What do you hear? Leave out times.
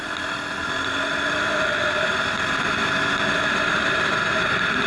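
Motorcycle engine running at freeway speed, with wind rushing over a helmet-mounted camera.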